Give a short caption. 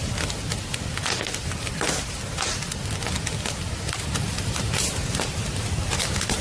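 Wood fire crackling in a fireplace: irregular sharp pops and snaps from the burning logs over a low steady rumble.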